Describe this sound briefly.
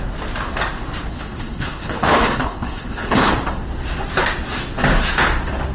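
Wheelchair with air-shock A-arm suspension, set to 30 psi, clattering and knocking as a rider gets in, works the chair to load the shocks and gets out again.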